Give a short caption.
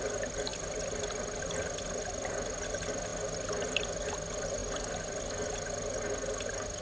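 Wild European rabbit lapping water from a pond's edge: faint, irregular small wet ticks over a steady low hum.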